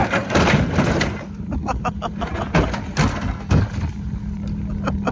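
Knocks and scraping as a wooden komatik sled is slid off a snowmobile trailer onto the snow, the loudest knocks about a second in and again past three seconds, over a steady low hum.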